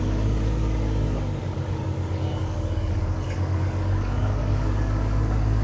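Jeep Cherokee XJ engine running steadily at low revs as the Jeep crawls slowly up a rocky trail.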